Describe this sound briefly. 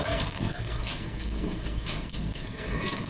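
Hands scooping and squeezing sticky puffed rice with sesame in a metal pan: soft crackling and scattered small clicks.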